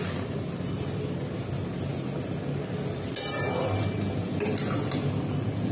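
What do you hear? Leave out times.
A flat metal spatula stirring and scraping thick chicken gravy in a metal kadai, knocking against the pan in three clusters of sharp clacks, over a steady sizzle of the curry cooking.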